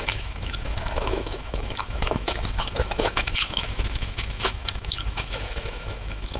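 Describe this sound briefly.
Close-miked eating of instant noodles in spicy soup: chewing with many short, sharp, wet mouth clicks and smacks.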